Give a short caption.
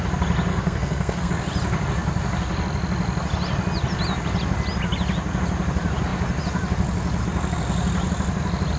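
Rural outdoor ambience: a steady low rumble, with short bird chirps coming in a few scattered bursts.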